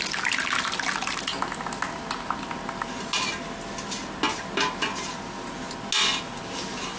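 Thick, wet sweet potato mixture scraped out of a mixing bowl with a metal utensil into a metal baking pan: soft scraping and plopping with scattered clicks and knocks of the utensil against the bowl, the sharpest knock about six seconds in.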